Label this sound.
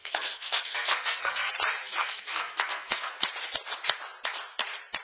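applause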